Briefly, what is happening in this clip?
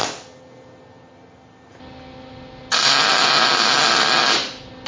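MIG welder laying two tack welds on steel tube: two bursts of crackling arc.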